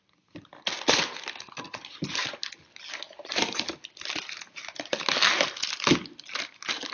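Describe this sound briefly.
Plastic wrapping on a trading-card box crinkling and tearing as the box is pulled open by hand, with cardboard rustling.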